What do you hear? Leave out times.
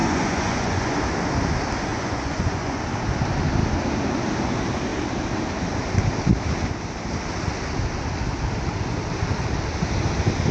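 Sea surf washing and breaking against rocks, a steady rushing, with wind rumbling on the microphone.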